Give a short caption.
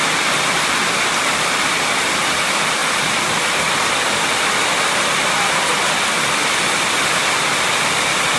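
Heavy rain and floodwater rushing through a street: a steady, loud, unbroken rush of water.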